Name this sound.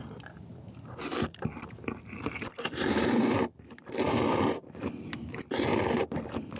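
eating noodles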